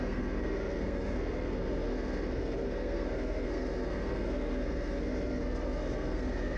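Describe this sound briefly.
John Deere 2038R compact tractor's three-cylinder diesel running steadily under load while pulling a chain drag harrow across pasture, with a rattling clatter from the harrow.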